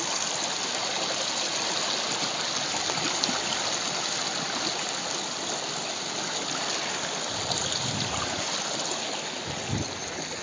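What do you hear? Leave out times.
River water rushing and splashing over rocks in shallow rapids, a steady even rush.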